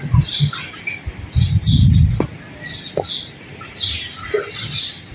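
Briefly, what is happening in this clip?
Birds chirping.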